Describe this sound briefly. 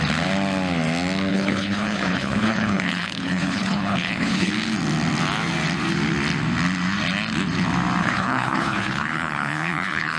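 Several MX2 motocross bikes racing past, their engines revving up and down through the corners and gear changes.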